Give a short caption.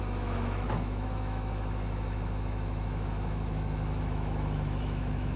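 Ford 555C backhoe loader's diesel engine running steadily while the backhoe boom and bucket are worked hydraulically, with the pitch of the drone shifting as the controls are moved.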